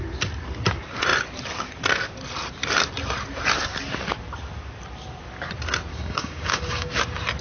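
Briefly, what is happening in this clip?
A large silver carp being cut on a boti blade: irregular sharp clicks and crunches as the blade goes through scales and bone.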